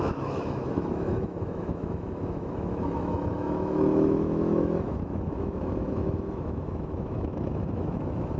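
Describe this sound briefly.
KTM motorcycle's single-cylinder engine running under way, pitch shifting with the throttle, with wind rushing over the microphone.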